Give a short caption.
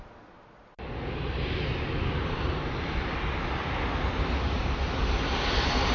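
Twin-engine jet airliner on final approach passing low overhead.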